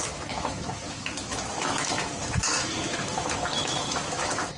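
Steel ladle stirring thick dal in a stainless steel pan: a few faint scrapes and clinks of the ladle against the pan, the sharpest knock a little past halfway.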